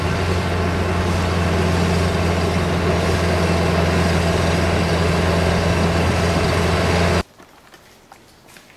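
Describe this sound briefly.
Tractor engine running steadily under load as its rotary tiller churns a flooded rice paddy.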